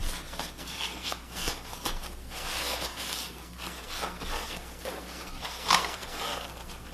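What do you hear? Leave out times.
Blue shop rag wiped back and forth over the metal bed plate of a BMW N54 engine with brake cleaner, an irregular rubbing and scuffing as the sealing surface is cleaned for sealant.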